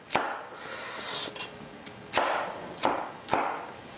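Kitchen knife chopping bell pepper on a cutting board: a few separate sharp knocks of the blade striking the board, spaced unevenly.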